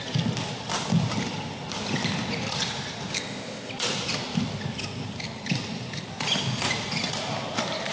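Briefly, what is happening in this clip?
Badminton doubles rally: a string of sharp, irregularly spaced cracks of rackets striking the shuttlecock.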